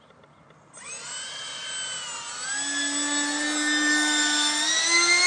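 Radio-controlled Eurofighter model jet flying past: a high whine of several steady tones comes in about half a second in, grows louder, and is loudest near the end.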